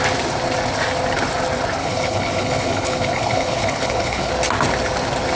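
Water at a rolling boil in a metal cup on a Swiss Ranger Volcano Stove, over a burning Esbit-and-alcohol flame: steady bubbling with faint ticks. A single sharp click comes about four and a half seconds in.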